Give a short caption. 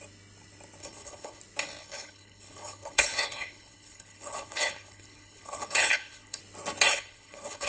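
Kitchen knife cutting crosswise through fresh broccoli leaf stalks.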